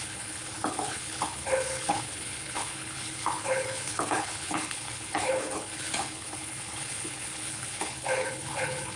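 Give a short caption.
A spatula scraping and tapping against a non-stick kadai as chopped tomatoes are stirred and fried without oil, with a quiet sizzle. The strokes come in irregular short clicks over a steady low hum.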